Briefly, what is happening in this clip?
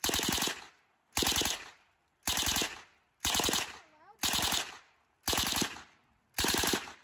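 Suppressed M11/9 submachine gun with a Lage upper and Osprey 45 suppressor firing in 9mm on full auto.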